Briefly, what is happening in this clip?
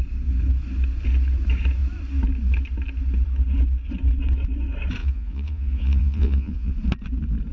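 Wind buffeting the microphone and water rushing and spraying off the hulls of a Hobie 16 catamaran sailing fast.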